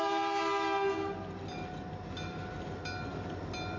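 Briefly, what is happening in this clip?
Diesel freight locomotive's multi-chime air horn (the lead EMD GP40's P3 horn) sounding the grade-crossing signal: two long blasts, a short one and a final long one. After the horn stops, the locomotives' engines rumble and the wheels clack over the rail joints as the train rolls through the crossing.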